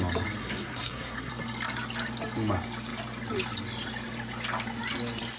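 Wooden spoon stirring vegetable pieces in a pan of water in a stainless-steel sink: faint sloshing and drips over a steady low hum. A brief voice sounds twice. Near the end a loud rush of running water begins.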